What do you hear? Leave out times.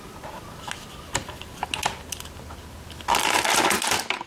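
Small hard-plastic toy pieces and a clear plastic packaging tray handled, clicking and crackling.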